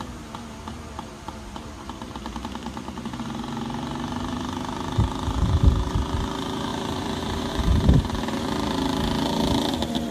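Small two-stroke engine of a Yamaha PW80 mini dirt bike running as the bike rides toward the microphone, growing steadily louder as it nears. A few dull low thumps come around the middle.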